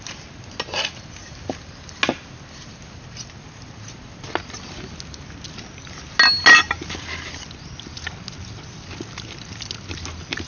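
Handling sounds as a raw pork leg is worked with a cleaver in a wooden bowl: scattered small knocks and taps, with two sharp clinks close together about six seconds in, the loudest sounds.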